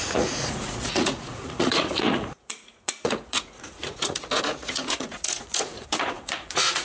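Cardboard packaging around a new track-saw guide rail being handled and opened: a quick, irregular run of knocks, taps and scrapes, with a short break in the sound a little under three seconds in.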